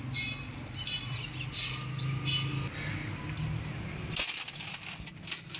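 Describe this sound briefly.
Small birds chirping in short, repeated calls over a low steady hum. After a cut, a few sharp clicks and knocks of hand work on the engine.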